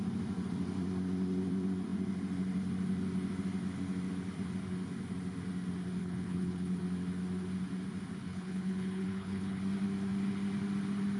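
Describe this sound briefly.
An engine running.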